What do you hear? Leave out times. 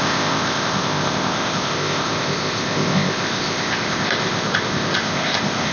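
Steady road traffic noise from the street below, an even rush with a low engine hum running through it.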